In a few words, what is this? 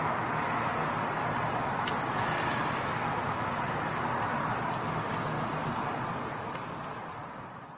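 insect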